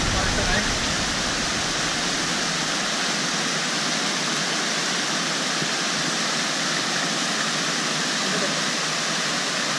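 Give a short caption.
Steady rush of a mountain stream running over rocks and small cascades.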